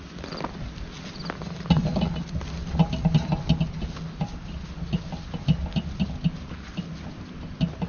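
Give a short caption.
Fence wire being unrolled and dragged through dry grass and cedar branches: irregular rustling and crackling with a few sharp snaps, over a low rumble.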